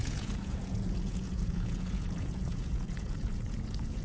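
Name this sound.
pouring liquid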